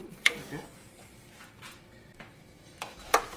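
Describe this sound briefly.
Hands working a power wire through a rubber firewall grommet: faint rustling and handling noise with a few sharp clicks.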